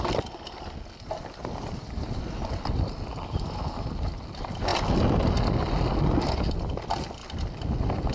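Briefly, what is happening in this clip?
Downhill mountain bike running fast over a dirt trail: wind buffeting the camera's microphone and tyres rumbling, with frequent knocks and clatters from the bike as it hits bumps.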